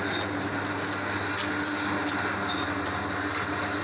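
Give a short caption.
Automatic vertical pouch packing machine running: a steady motor hum and a high whine.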